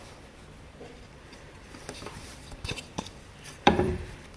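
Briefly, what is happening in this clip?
Handling noise from weaving on a rigid heddle loom as a shuttle is worked through the warp.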